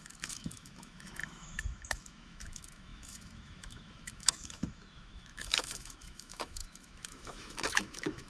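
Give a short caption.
Irregular knocks, bumps and rubbing from moving about in a plastic kayak while handling a caught sunfish, with small water sloshes and splashes against the hull.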